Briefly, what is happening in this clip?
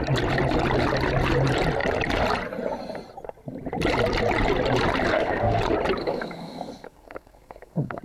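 Scuba regulator exhaust underwater.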